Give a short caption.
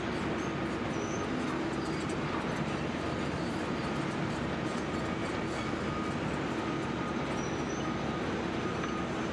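Steady diesel and hydraulic din of a Link-Belt 330LX tracked excavator digging and moving dirt, with a steady whine and scattered faint clanks of machinery working.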